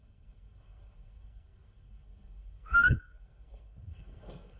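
A golden retriever puppy's single short, high-pitched yip about three seconds in.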